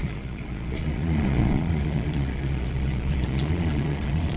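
Safari vehicle's engine running at a steady low idle, cutting in abruptly just after the start.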